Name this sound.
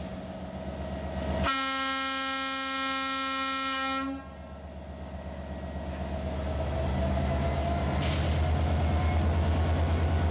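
locomotive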